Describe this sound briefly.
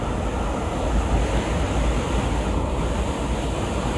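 Sea surf washing onto a sandy beach, a steady rush of breaking waves with wind rumbling on the microphone.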